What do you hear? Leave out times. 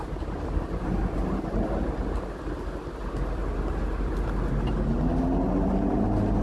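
Street traffic.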